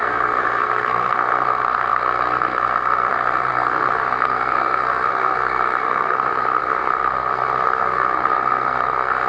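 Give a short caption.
Powered paraglider's engine and propeller running steadily at an even throttle, the pitch holding flat throughout.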